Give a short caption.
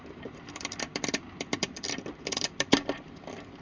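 Hands handling the plastic LEGO Technic engine model.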